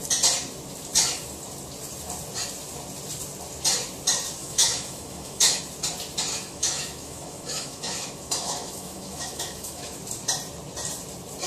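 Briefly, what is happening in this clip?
Dry, papery garlic skins crackling and rustling as cloves are peeled by hand with long fingernails.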